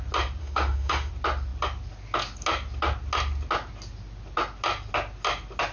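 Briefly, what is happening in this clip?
Flapper mechanism of a small motor-driven, 3D-printed model paddle boat.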